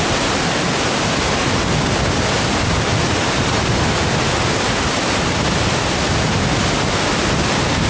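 Steady hiss with an uneven low rumble: wind blowing across the camera's microphone.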